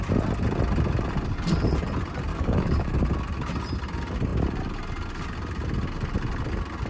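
Tractor diesel engines idling with a steady low rumble, with a couple of brief clicks about two and four seconds in.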